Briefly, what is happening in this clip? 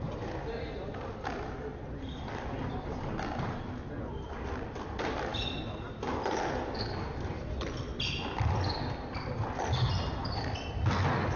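Squash rally.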